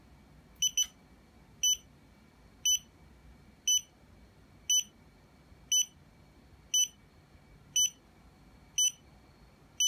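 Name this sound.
camera beeper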